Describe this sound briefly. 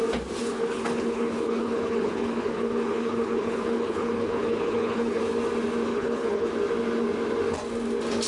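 Deve (Schindler) hydraulic elevator travelling.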